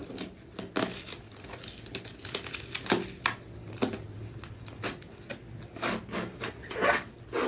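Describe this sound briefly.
Clear plastic packing tape being picked at and peeled off a cardboard box, in short irregular rips and crinkles.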